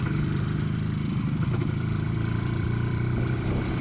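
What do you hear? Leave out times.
IZh Planeta 4 motorcycle's single-cylinder two-stroke engine under way.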